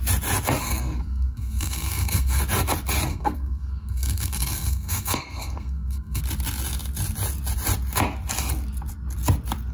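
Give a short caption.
A serrated knife slicing a white onion into rings on a plastic cutting board.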